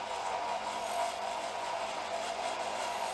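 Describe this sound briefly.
Homemade belt-driven polishing spindle with a red abrasive wheel starting up abruptly and running with a steady whine, as an axe head is polished against the spinning wheel.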